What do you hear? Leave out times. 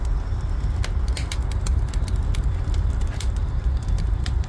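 Wood fire crackling and popping irregularly over a low steady rumble, the logs burning beneath oysters grilling in the shell.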